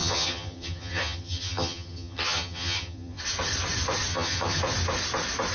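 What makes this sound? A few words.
sharpening stone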